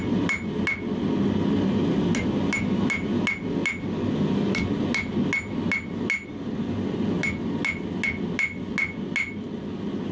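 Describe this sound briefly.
Hand hammer striking a red-hot steel knife guard on the horn of an anvil, drawing it out and tapering it: quick runs of several blows with short pauses between, each blow ringing. A steady low roar runs underneath.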